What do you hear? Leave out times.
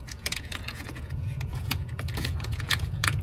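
Small clicks and rattles of plastic connectors and the wiring harness being handled and worked into a car door.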